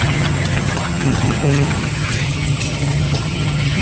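Low steady rumble of wind on the phone's microphone as it is carried along an open road, with a faint voice for a moment about a second in.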